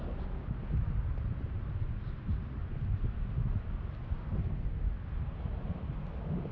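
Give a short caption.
Road traffic passing on the street.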